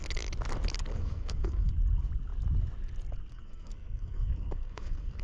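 Steady low rumble of wind on the microphone over the flowing creek, with a brief hissy splash in the first second and scattered light clicks while a hooked trout is played on a spinning rod.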